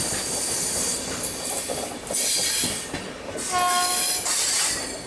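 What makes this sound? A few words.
train horn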